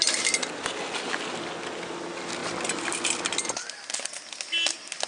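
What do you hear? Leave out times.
Steel plates and utensils clinking and clattering, many quick metallic clicks.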